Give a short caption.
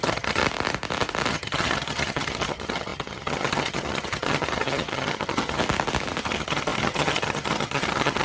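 A long string of firecrackers going off in a dense, continuous rapid crackle of bangs that keeps up without a break.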